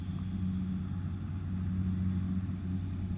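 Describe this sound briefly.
Kubota M6040SU tractor's diesel engine running steadily under load, pulling a trailer piled with rice sacks over soft paddy ground.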